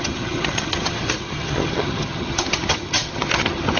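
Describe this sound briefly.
Open fire crackling with tomatoes and green chilies roasting on it: irregular sharp pops and snaps over a low hiss.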